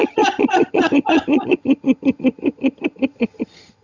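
A man laughing hard: a long run of quick, rhythmic ha's, about five a second, each dropping in pitch, that fade out about three and a half seconds in.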